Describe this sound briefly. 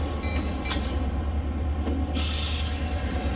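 Diesel locomotive sounds.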